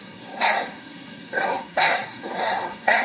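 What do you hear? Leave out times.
A dog barking repeatedly, about eight short barks at a steady pace.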